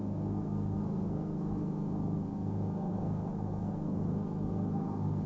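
A steady low hum with a faint pulse about twice a second underneath it.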